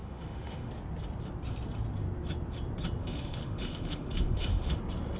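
Hand ratchet wrench clicking in quick runs as bolts on an antenna mounting bracket are worked, busiest in the middle, over a steady low rumble.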